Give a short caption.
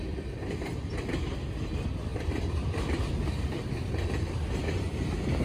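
Freight train of boxcars, tank cars and covered hoppers rolling past at close range: a steady, loud rumble and clatter of steel wheels on the rails.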